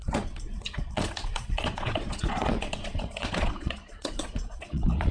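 Computer keyboard and mouse being worked: irregular light clicks and taps, several a second. A low hum comes in near the end.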